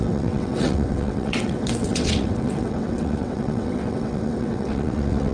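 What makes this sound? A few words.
cabbage leaf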